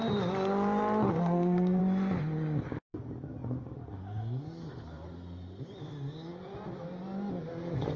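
Rally car engine revving hard close by, its pitch climbing and then dropping in steps with the gear changes. After a brief cut in the sound about two and a half seconds in, a rally car engine is heard further off, rising through the gears and getting louder near the end.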